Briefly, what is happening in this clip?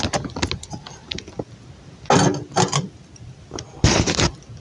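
Wood fire burning in a small tent stove, crackling and popping irregularly.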